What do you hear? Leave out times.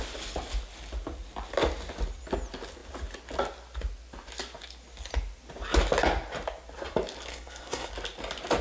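Clear shrink wrap being torn off trading-card hobby boxes and foil card packs being handled: irregular crinkling and rustling.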